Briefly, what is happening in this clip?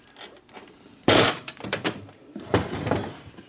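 Hand work on motorcycle engine transmission parts.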